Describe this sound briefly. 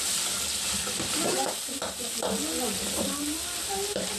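Sliced pork frying in hot oil in a metal wok, sizzling steadily while it is stirred, with sharp scrapes and knocks against the wok. The pork is being browned to golden.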